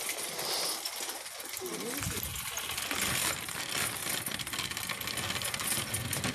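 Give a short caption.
Wire shopping cart being pushed along a store aisle.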